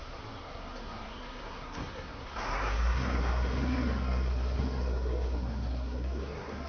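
City street traffic: a heavy vehicle pulls up with a burst of hiss about two and a half seconds in. Its engine then runs with a low, steady hum that drops away near the end.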